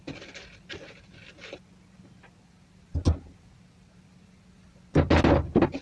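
Hammer knocking on a thin wooden strip laid on a wooden board: a single knock about three seconds in, then a quick run of several harder blows near the end. Light handling of the wood comes before.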